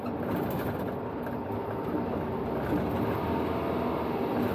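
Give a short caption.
Cab of a Dual Mode Vehicle, a Toyota Coaster-based minibus, running in road (bus) mode: steady engine and tyre noise.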